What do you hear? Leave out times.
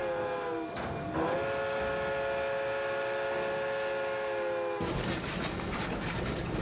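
A steam locomotive's chime whistle blowing a chord of several tones in two long blasts, the pitch sagging as the first blast ends. The whistle is most likely that of Canadian Pacific 2317, a 1923 Montreal Locomotive Works engine.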